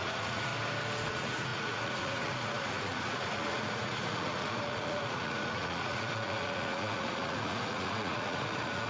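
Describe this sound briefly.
Ford tractor diesel engines working under load together with a trailed forage harvester chopping and blowing grass.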